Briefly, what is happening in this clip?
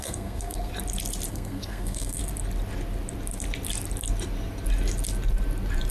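A person chewing food, with many small irregular clicks and crunches of the mouth.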